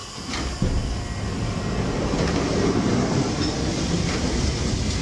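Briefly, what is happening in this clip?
Lisbon Remodelado electric tram running on street rails.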